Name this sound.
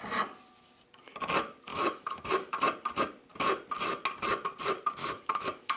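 file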